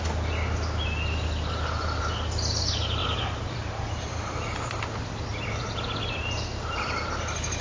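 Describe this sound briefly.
Wild birds chirping and trilling in woodland over a steady low hum.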